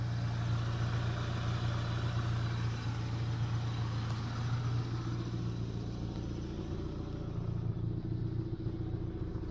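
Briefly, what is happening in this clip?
Ford Sierra engine, with a newly changed LPG mixer, idling steadily.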